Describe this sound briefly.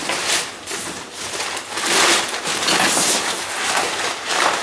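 Fabric rustling in irregular bursts, with soft scuffs and knocks, as a coat and a backpack are handled and taken off.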